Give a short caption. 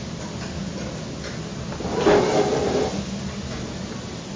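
Water running and splashing steadily as boiled thin noodles are drained and rinsed in a wire-mesh strainer over a steel sink, with a few louder splashes and knocks along the way.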